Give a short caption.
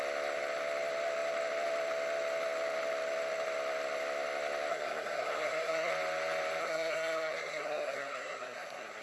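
Honda NSR150 two-stroke single-cylinder motorcycle engine pulling away from a stop.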